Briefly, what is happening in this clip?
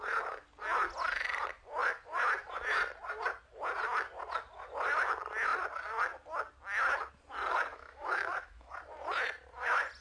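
A chorus of green water frogs calling in a pond: many overlapping, rapidly pulsed croaks.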